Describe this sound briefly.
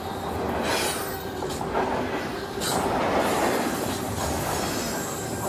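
Double-stack intermodal container train's well cars rolling past at speed: a continuous, loud rumble and clatter of steel wheels on the rails.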